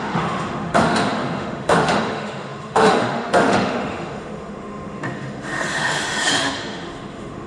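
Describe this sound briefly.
Metal striking metal.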